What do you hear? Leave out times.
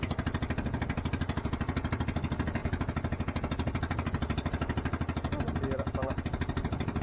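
Outrigger fishing boat's (bangka's) engine running steadily at trolling speed, a rapid, even chugging.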